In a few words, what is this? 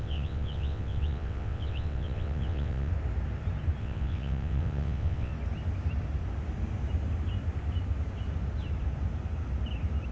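bird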